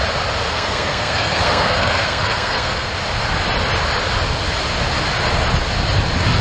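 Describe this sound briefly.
RS-25 liquid-hydrogen, liquid-oxygen rocket engine firing on a test stand.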